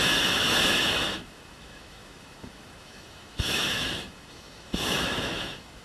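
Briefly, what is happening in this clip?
Hot air balloon's propane burner firing.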